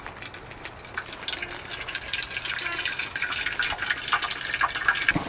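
Hot water poured from a stainless steel Thermos vacuum flask into a metal mess tin: a steady splashing stream for about three seconds, followed by a few light clinks.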